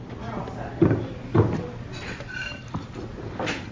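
Crockery and cutlery at a dinner table: plates set down and forks on plates giving a few sharp clinks and knocks.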